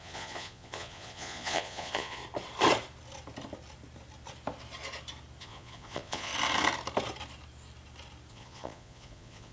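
Twine being wound, pulled and tied around a folded cardstock box, rubbing and rustling against the paper. There are light handling clicks throughout, with longer rubbing noises about 2.5 seconds in and again around the middle.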